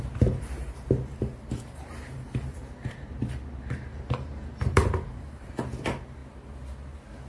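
Hand stirring flour in a plastic mixing bowl: soft rustling with a series of light knocks against the bowl, the strongest a little past the middle. A steady low hum runs underneath.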